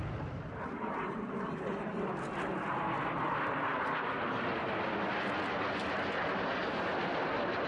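Early jet fighters, an F-86 Sabre and a MiG-15, flying overhead: a steady, loud turbojet roar, with a faint high whine coming in near the end.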